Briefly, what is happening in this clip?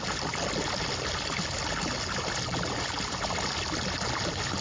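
Water welling up from a submerged pipe outlet into a shallow pool, a steady bubbling and trickling without a break.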